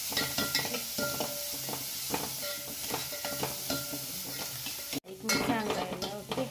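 Chopped onions sizzling as they fry in oil in an aluminium pot, with a metal spoon stirring and scraping against the pot in short strokes. The sound drops out for an instant about four and a half seconds in.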